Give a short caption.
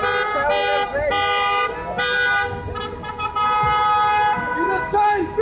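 Several car horns honking together in a street convoy.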